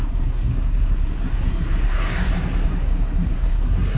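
Steady low rumble of a car's engine and road noise while driving, with a brief swell of hiss about two seconds in.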